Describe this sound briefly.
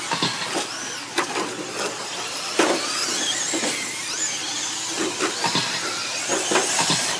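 Several electric radio-controlled short course trucks racing on a dirt track, their motors whining and rising and falling in pitch as they speed up and slow for the corners, with scattered sharp clicks and knocks.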